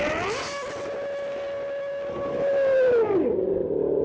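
Red Bull RB8 Formula One car's 2.4-litre Renault V8 engine revving up and held at high revs, then dropping back a little after three seconds in.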